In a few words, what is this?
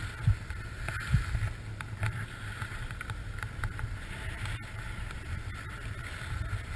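wind noise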